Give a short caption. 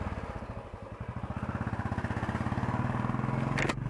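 Royal Enfield Bullet's single-cylinder engine running as the motorcycle is ridden slowly.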